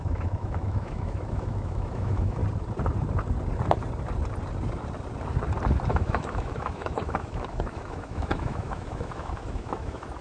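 Wind buffeting the microphone with a low rumble, and many irregular light clicks and taps from footsteps and handling of a handheld camera on grassy, stony ground.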